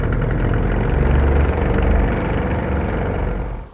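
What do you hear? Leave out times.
Zenoah ZG two-stroke petrol engines of a large scale model Ford Trimotor running steadily in flight overhead.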